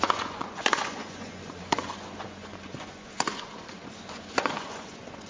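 Tennis rally on a grass court: a string of sharp racket-on-ball hits and ball bounces, roughly one every second.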